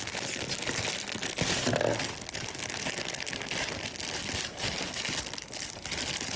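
Plastic candy packaging crinkling and crackling without a break as it is torn and pulled open by hand.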